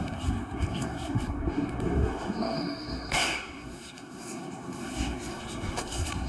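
Handling noise from a Nokia T3110 earbud charging case: rubbing and a few small clicks, with one sharp click a little under halfway through that is the loudest sound. A faint high steady tone sounds briefly twice.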